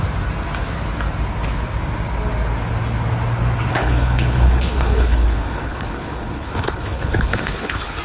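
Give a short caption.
Handling noise from a smartphone being fitted to a selfie stick.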